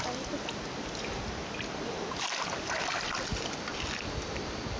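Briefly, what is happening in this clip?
A few short splashes and sloshes of water in a shallow muddy puddle.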